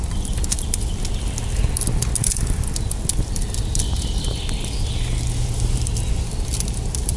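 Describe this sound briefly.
Campfire crackling with many small sharp pops, over a steady low rumble.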